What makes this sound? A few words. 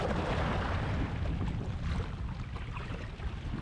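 wind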